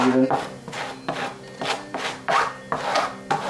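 Plastic spreader scraping over fiberglass cloth laid in spray adhesive on an EPP foam fuselage, smoothing it flat in short rasping strokes, about two a second.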